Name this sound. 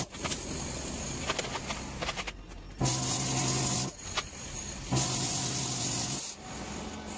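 plasma cutter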